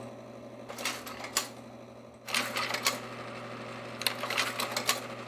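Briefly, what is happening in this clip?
Kodak Ektagraphic carousel slide projector switched on.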